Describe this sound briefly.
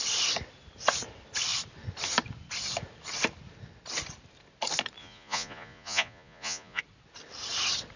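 Push broom sweeping sawdust off a freshly milled wood slab.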